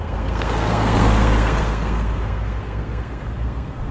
ул. 50-летия ВЛКСМ, Челябинск, Челябинская обл., Россия - Morning, traffic, cars, tram, flying plane
Recorded at one of the major intersections of the Chelyabinsk microdistrict. Morning of the working day.
Zoom F1 + XYH6